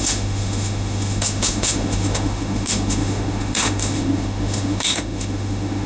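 Flat paintbrush stirring thinned glue varnish in a small metal cup, scraping softly with a few sharp clicks as the brush knocks against the metal. A steady low hum runs underneath.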